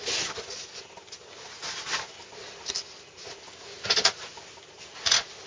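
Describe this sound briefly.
Handling noise at a wooden workbench: sheets of printed paper rustling, and small metal parts such as washers being picked up and set down on the wooden top, giving scattered light clicks and taps.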